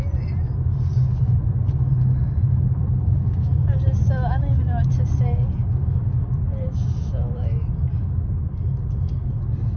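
Car driving, its steady low road and engine rumble heard from inside the cabin. A faint voice breaks in briefly about halfway through.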